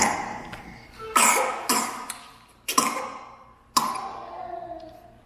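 A person in a coughing fit: about five sharp coughs, roughly one a second, each trailing off.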